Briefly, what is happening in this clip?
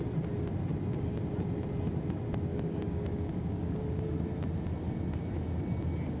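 Airliner cabin noise in cruise, heard through the passenger window: a steady rush of engine and airflow noise with a low hum held beneath it.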